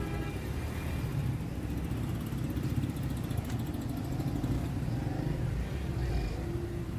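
Steady low rumble of a moving road vehicle, engine and road noise, with a few faint higher tones near the start and again near the end.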